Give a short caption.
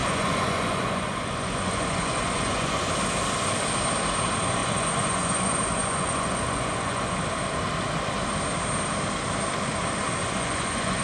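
Boeing 737-800 airliner's CFM56-7B jet engines running steadily on departure, a continuous roar with a thin high whine.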